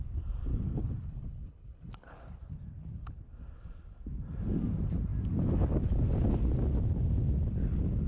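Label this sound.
wind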